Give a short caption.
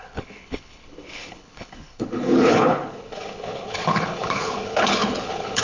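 Kitchenware being handled at a counter.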